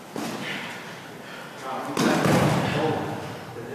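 Dull thumps of light boxing sparring, gloved punches and footwork on a padded mat: one sharp knock about a third of a second in, then a louder cluster of thuds lasting about a second from about two seconds in.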